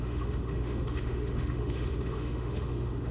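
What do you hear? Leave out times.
Wort dripping and trickling from a mesh strainer of mashed grain into a stockpot below: the last of the liquid draining out of the grain after sparging. A steady low hum runs underneath.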